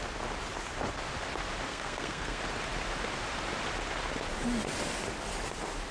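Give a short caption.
Steady rain falling on a camping tarp shelter, with many small drops ticking on it.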